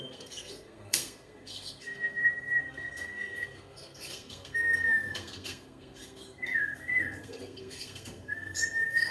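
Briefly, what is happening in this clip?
High whistled notes.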